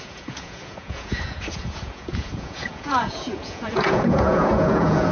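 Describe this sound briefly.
A few heavy thumps and knocks.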